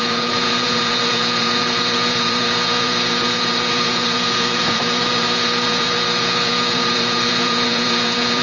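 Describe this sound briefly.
Homemade 3D printer running through a print.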